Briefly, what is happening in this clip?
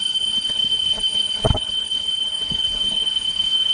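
ZCUT-220 ultrasonic velcro punching and cutting machine giving off a steady high-pitched whine.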